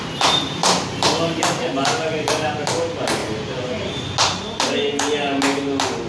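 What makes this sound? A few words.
hand clapping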